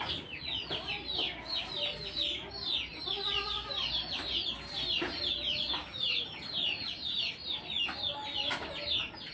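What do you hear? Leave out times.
Chickens calling off-screen.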